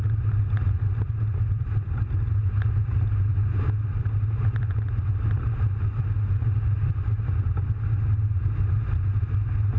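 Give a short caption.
Soviet AT-S artillery tractor's 39-litre V12 diesel engine running steadily under way, heard inside the cab as a loud, low drone, with occasional knocks from the tracked vehicle.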